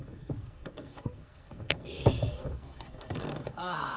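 Kayak paddling: a paddle knocking against a plastic kayak hull and splashing through the water, with a drawn-out creaking squeak near the end.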